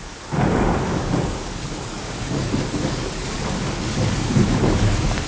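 Thunderstorm sound: thunder rumbling over steady rain, coming in suddenly about half a second in.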